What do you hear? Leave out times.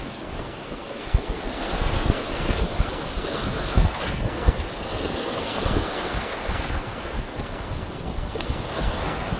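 Sea surf washing onto the beach, with wind buffeting the microphone in gusts.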